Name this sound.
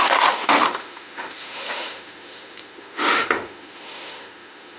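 packaging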